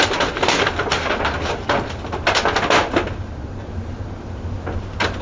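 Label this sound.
snow crunching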